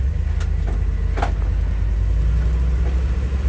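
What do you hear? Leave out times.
A 1971 International Scout II's engine, fitted with Sniper EFI, running under way on a test drive, heard from inside the cabin.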